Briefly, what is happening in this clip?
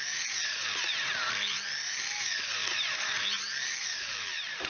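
Electric miter saw running and cutting small blocks of wood, its whine dipping and recovering in pitch with each cut.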